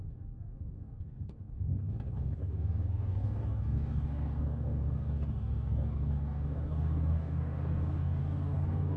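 Truck engine running, getting louder and pulling harder about one and a half seconds in as it accelerates, then holding a steady drone. It cuts off suddenly near the end.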